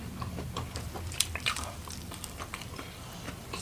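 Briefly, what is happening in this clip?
Close-miked chewing and biting of food, with irregular wet mouth clicks and crunches.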